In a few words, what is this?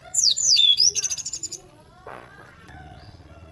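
thrush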